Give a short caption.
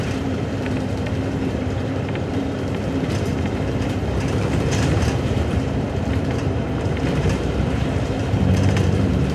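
Inside a moving city bus.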